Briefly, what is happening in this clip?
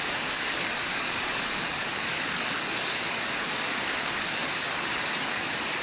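Steady rushing of the Brooks River's flowing water, an even hiss throughout.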